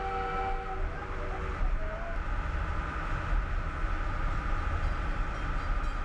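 Rolling rumble of the 1910 McKeen rail motor car heard from inside the cabin, with its multi-note horn sounding as a held chord that stops about one to two seconds in.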